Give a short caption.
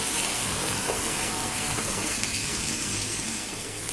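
Sliced onion, garlic and ginger sizzling steadily in hot sunflower oil in a frying pan over high heat, softening as they fry.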